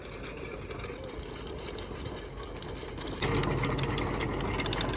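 Tractor engine running steadily at about 1400 rpm, driving a trenching machine as it digs, not labouring under the load. The sound gets suddenly louder about three and a half seconds in.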